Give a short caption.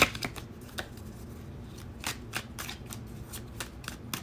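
A deck of oracle cards being shuffled by hand.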